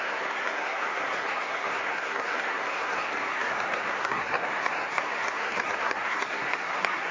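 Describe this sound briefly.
Audience applauding: dense, steady clapping that holds at one level throughout.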